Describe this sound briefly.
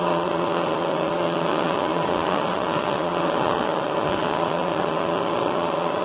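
Electric lifting jacks of a railway coach lifting system running steadily while holding or raising the coach body above its bogie: a continuous mechanical drone with a steady hum.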